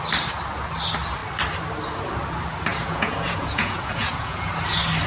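Chalk tapping and scraping on a chalkboard as letters are written: a series of short, sharp taps.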